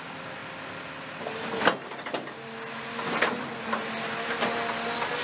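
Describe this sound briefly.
Caterpillar 340F demolition excavator's Cat C9.3 diesel engine and hydraulics running with a steady whine. Over it comes the knocking and clatter of concrete rubble and the steel bucket.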